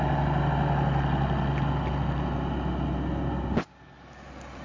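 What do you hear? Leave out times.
Massey-Ferguson 6170 tractor's Perkins six-cylinder turbo diesel engine running steadily.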